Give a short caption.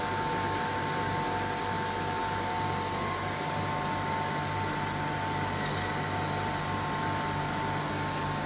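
PP plastic profile extrusion line running: a steady machine hum with a constant high whine and a hiss over it.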